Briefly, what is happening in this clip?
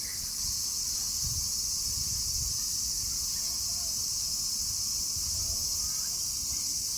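A steady high-pitched insect chorus.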